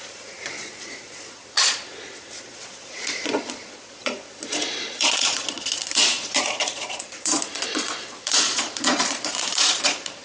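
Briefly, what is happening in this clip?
Hands handling and working at a disassembled smartphone's display frame on a tabletop: scattered clicks, taps and scrapes of small parts.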